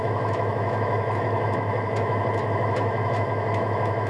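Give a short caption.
Fishing boat's engine running steadily: an even, low drone.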